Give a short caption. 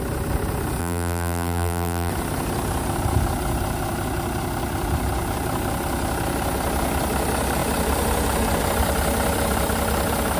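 Mitsubishi 6D15 turbo-diesel inline-six idling steadily, heard from the open rear engine compartment.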